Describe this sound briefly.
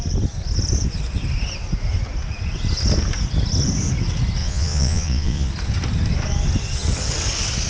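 1/8-scale nitro on-road RC cars racing, their small glow engines whining high and rising and falling in pitch as they accelerate and brake around the track, over a steady low rumble.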